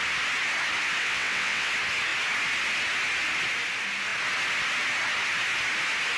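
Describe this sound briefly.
A large audience applauding: loud, sustained clapping that keeps going without a break, easing slightly a few times.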